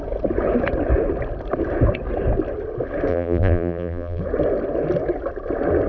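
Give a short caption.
Muffled, gurgling water noise from a camera held underwater while snorkeling, with irregular low bumps and sloshes throughout.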